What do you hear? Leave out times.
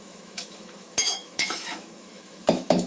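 Perforated metal spatula scraping and tapping against the rim and inside of a stainless steel mixer-grinder jar while fried dried red chillies and spices are scraped into it.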